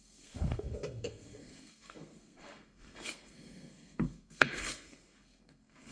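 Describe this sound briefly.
Food prep on a plastic cutting board: irregular sharp knocks and taps of a knife and cubed yellow squash on the board.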